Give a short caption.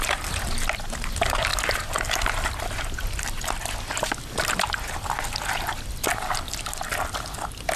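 Wet squelching and slapping of hands kneading marinade into raw poultry pieces, in irregular short strokes.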